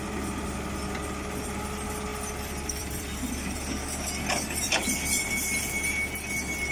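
Volvo wheeled excavator's diesel engine running steadily at about 1200 rpm while the machine digs and swings a loaded bucket. Two sharp knocks come about four seconds in, and a thin high whine joins about a second later.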